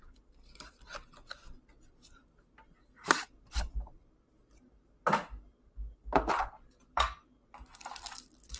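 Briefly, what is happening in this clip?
Plastic shrink-wrap being torn and peeled off a hockey card box.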